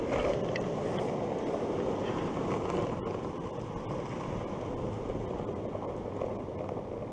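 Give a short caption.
Longboard wheels rolling on a tarmac road with a steady rumble that slowly fades.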